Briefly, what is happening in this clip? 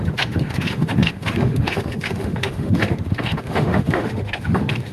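Horse-drawn farm cart rolling at a walk over a rough dirt track: a steady rumble from the cart with frequent irregular rattles and clinks from the cart and the horse's chain traces.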